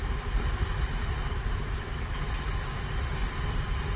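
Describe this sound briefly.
Steady low background rumble.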